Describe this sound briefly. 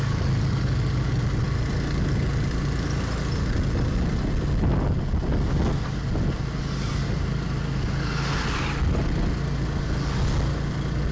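Engine and road noise heard from a passenger seat in a moving vehicle: a steady low engine hum over constant road and wind rush.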